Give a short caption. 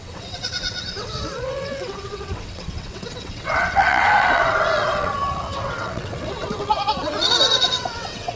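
Goat kids bleating on and off, many short calls that rise and fall in pitch, often overlapping.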